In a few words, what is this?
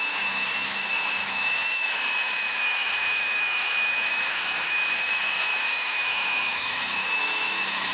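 power drill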